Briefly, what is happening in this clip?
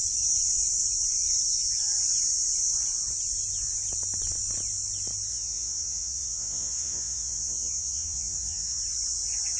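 A steady, high-pitched shrill drone of insects in the trees, with faint bird calls and a few light ticks and rustles.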